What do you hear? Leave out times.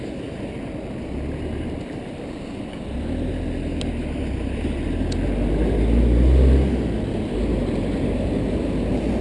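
Street traffic and road noise on a wet road, heard from a moving bicycle: a steady hiss.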